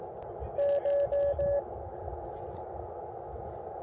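Icom transceiver's receiver hiss on the 12 m band, with four short beeps of one steady tone in quick succession about a second in, then only the hiss. The beeps come from another station on the frequency, which the operator takes for that station having a radio problem.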